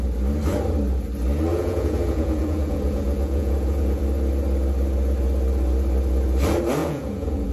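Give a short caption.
Old Honda air-cooled inline-four motorcycle engine running at idle, revved up and allowed to drop back a few times.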